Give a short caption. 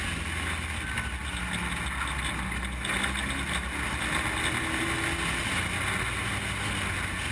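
Street stock race car engine running hard under racing load, heard on board with steady wind and road noise. Its pitch rises and eases again in a repeating cycle, lap after lap, as the car drives down the straights and through the turns.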